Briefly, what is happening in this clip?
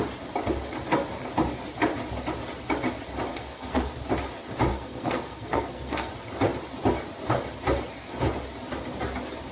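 Siemens iQ700 front-loading washing machine's drum turning during a 60 °C whites wash.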